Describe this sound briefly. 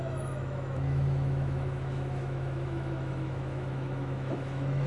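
Orion VII Next Generation hybrid bus heard from on board.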